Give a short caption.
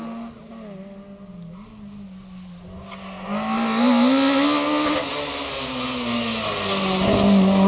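Rally car engines on a tarmac special stage, revving up and dropping back again and again through gear changes.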